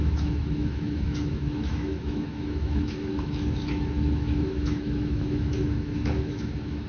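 Eating sounds: a metal spoon and fork clicking and scraping against a plate, with chewing, as irregular light clicks over a faint steady hum.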